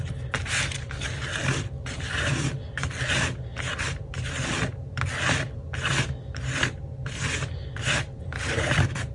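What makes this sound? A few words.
paintbrush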